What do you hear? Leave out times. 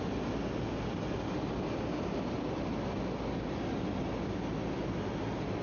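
Piper light aircraft's engine and propeller running steadily, heard inside the cabin over the rush of air.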